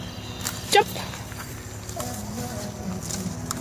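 Hand pruning shears snipping elderberry stems, a few faint clicks against a quiet outdoor background, with one short spoken word about a second in.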